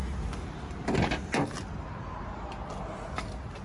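Rear side door of a Mitsubishi Pajero Sport being opened: two sharp clicks of the handle and latch releasing, close together about a second in, over a low steady rumble.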